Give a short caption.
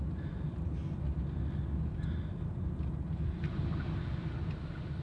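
Vehicle's engine and tyres on a wet road heard from inside the cabin: a steady low rumble as it drives slowly.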